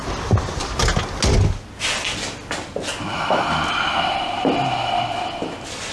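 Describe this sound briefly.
Doors shutting and footsteps: a string of thuds and clicks.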